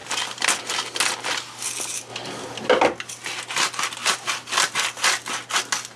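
Hand-twisted pepper mill grinding over a bowl in quick crunching clicks. About two and a half seconds in there is a knock as something is set down on the counter, then a second run of grinding clicks.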